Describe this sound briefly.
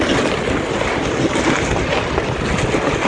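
Ice-fishing gear sled scraping and hissing as it is dragged over crusty snow, with wind on the microphone.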